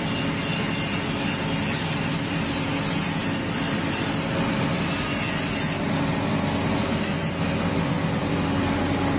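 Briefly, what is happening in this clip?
Engine of a mobile rail flash-butt welding plant running steadily: a continuous drone with a low hum.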